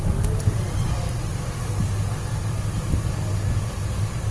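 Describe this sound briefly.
A steady low rumble of background noise, with two brief hissy rushes.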